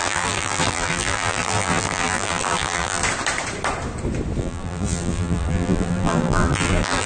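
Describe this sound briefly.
Audience clapping, many hands at once.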